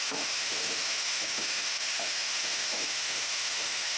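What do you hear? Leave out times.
Chopped onions sizzling in hot oil in a frying pan as they are sautéed, stirred with a wooden spatula that scrapes and knocks against the pan now and then.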